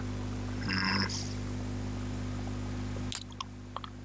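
Low steady electrical hum with a faint brief rustle about a second in, then one sharp click a little over three seconds in, after which the hum drops lower.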